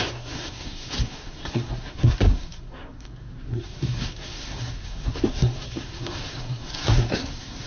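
Handling noises: a few dull knocks and bumps as a Panini Flawless briefcase-style card box is moved about on a table, the loudest a pair of knocks about two and a half seconds in.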